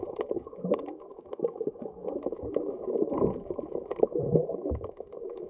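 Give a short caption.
Muffled underwater sound heard through a camera's waterproof housing: a steady watery rush and bubbling, with scattered sharp clicks and crackles throughout.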